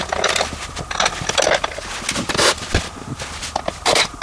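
Handling noise while screws are set into a boat seat's metal pedestal base and a cordless drill is brought to them: scattered short scrapes, clicks and rustles, with one sharp knock just before three seconds in.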